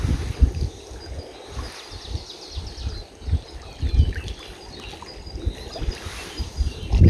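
Outdoor lakeside ambience: uneven low rumbling gusts of wind buffeting the microphone, strongest about six and a half seconds in, with faint bird chirps in the background.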